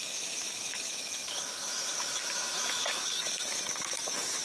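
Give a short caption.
Steady chorus of insects, several high pitched trills held without a break, with a few sharp clicks scattered through it.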